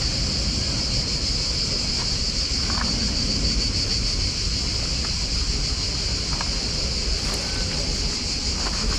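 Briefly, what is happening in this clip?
Steady, high-pitched insect chorus, unbroken throughout, over a constant low rumble of wind on the microphone.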